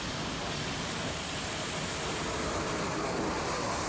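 Double-stack intermodal container cars rolling along the track, a steady noise of steel wheels on rail.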